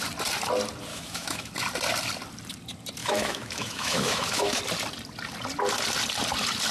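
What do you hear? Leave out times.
Hands splashing and sloshing in shallow muddy water as a large fish is grabbed and struggles.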